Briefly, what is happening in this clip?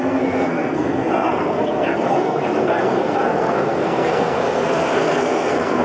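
Several speedway motorcycles racing, their single-cylinder engines running hard throughout, with the pitch rising and falling as the bikes accelerate through the turns and pass by.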